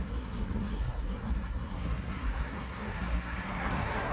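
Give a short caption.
Steady low wind rumble buffeting the microphone of a bike-mounted camera while cycling, with a few vehicles swelling up and fading away as they pass.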